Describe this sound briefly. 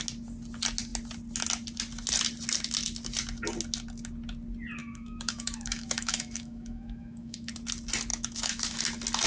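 Foil Pokémon booster pack wrappers being torn open and crinkled in the hands, in three louder bouts of crackling with lighter rustles between, as the cards are pulled out.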